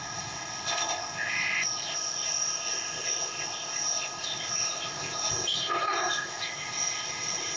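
A steady, high insect drone with scattered small bird chirps. About five and a half seconds in comes a short, loud honk.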